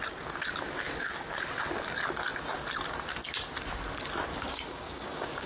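Close-up eating sounds: masala-fried chicken being torn apart by hand and chewed, a dense run of irregular crunches and crackling clicks that thins out over the last few seconds.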